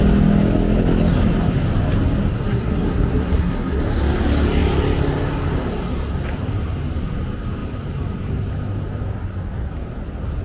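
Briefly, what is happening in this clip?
Street traffic: cars and motorbikes pass one after another over a steady low rumble.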